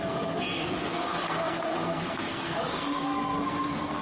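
Several people's voices talking and calling over one another, some holding drawn-out calls, over busy outdoor background noise.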